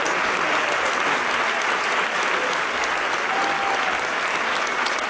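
Theatre audience applauding steadily at the end of the performance.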